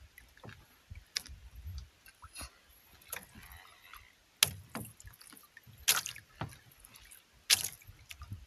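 Small boat at sea: irregular sharp knocks and clicks, about one every second or two, over a low rumble of camera handling and water sloshing against the hull.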